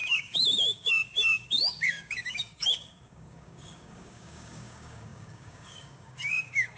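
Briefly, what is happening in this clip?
Oriental magpie-robin (kacer) singing in three bouts of rapid, varied whistled phrases, with short pauses between them. A faint low hum runs underneath.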